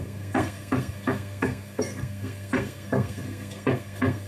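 Wooden spatula knocking and scraping against a frying pan while stirring food, in irregular taps about two a second.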